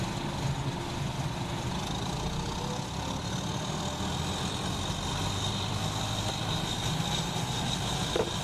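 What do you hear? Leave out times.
1996 NovaBUS RTS-06 transit bus with a Detroit Diesel Series 50 and Allison V-drive transmission, heard on board: the diesel runs steadily.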